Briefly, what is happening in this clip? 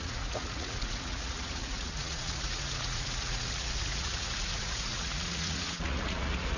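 Steady rain falling.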